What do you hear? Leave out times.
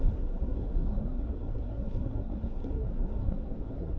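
Tractor-trailer's diesel engine and tyre noise heard inside the cab while driving on the expressway: a steady low drone with a few faint knocks.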